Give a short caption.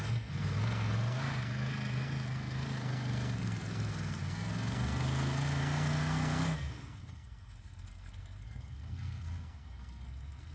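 Off-road buggy engine revving, its pitch rising and falling again and again as it works over the terrain.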